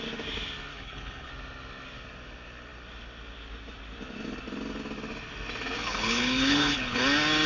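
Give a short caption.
Two-stroke dirt bike engine heard from the bike while riding.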